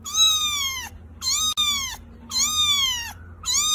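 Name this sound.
kitten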